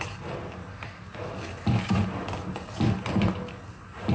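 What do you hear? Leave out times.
A metal spoon stirring milk in a steel pot, knocking and scraping against the pot at irregular intervals.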